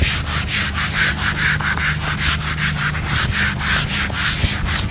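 Whiteboard eraser rubbed back and forth over a whiteboard, wiping off marker drawings in a quick, even rhythm of about four strokes a second.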